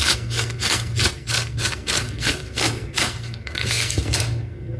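A metal spoon clicking and scraping against a glass dish of minced chicken as salt is spread on it, about three to four quick strokes a second, stopping shortly before the end.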